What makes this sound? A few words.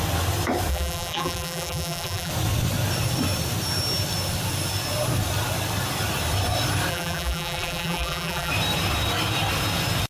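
spatula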